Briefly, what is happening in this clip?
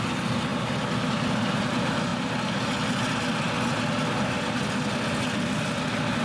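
Claas Jaguar 970 forage harvester with its MAN V8 engine running steadily under load while chopping maize with an Orbis 750 header, mixed with the tractor pulling the trailer alongside.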